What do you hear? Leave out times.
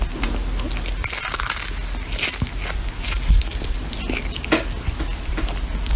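Kitten crunching and chewing on a dried fish: irregular crackly bites close to the microphone, with a few louder crunches.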